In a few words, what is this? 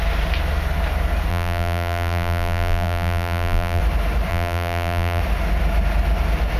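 freight train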